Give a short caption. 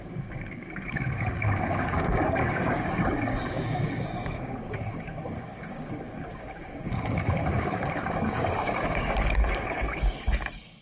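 Scuba diver's regulator breathing heard underwater through a sealed GoPro housing.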